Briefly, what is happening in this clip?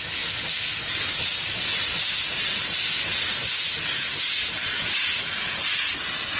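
Steam locomotive venting steam with a loud, steady hiss.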